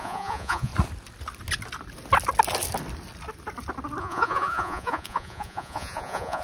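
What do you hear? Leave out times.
Chickens clucking, several drawn-out rising and falling clucks, over a steady run of small clicks and crunches from a Kunekune sow eating from a rubber feed pan.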